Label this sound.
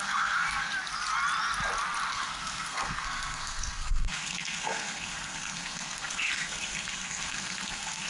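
waterfowl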